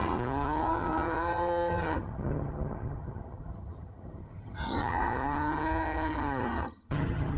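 Cow mooing twice, two long calls of about two seconds each that rise, hold and drop away at the end, over a steady noise of rain.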